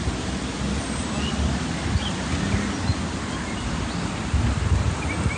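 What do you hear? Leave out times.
Outdoor park ambience: a steady low rumble.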